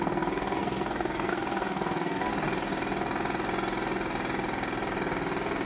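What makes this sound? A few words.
motor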